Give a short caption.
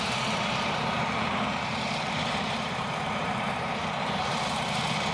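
Claas Jaguar 970 forage harvester's V8 engine and chopper running while chopping sorghum, a steady heavy drone with a hiss that swells now and then, together with the tractor pulling the trailer alongside.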